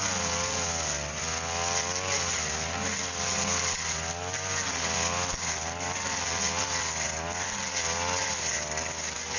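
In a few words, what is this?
brush cutter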